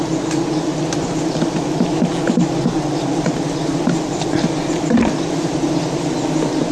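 Steady droning buzz of a wild honeybee colony around its comb. Over it come a few clicks and knocks from the comb being cut and handled over a plastic bucket, the loudest about five seconds in.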